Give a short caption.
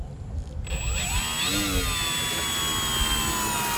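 Low rumble with a few clicks.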